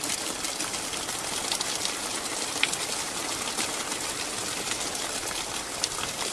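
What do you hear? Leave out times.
Steady rain falling: an even hiss with scattered sharp ticks of single drops.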